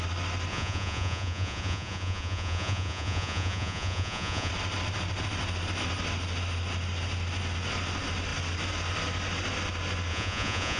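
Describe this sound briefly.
Sportfishing boat's engines running at cruising speed under way, a steady low drone over the rush of water and wake.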